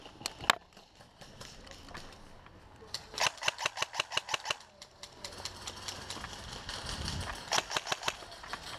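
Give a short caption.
Airsoft guns firing in quick strings of sharp cracks.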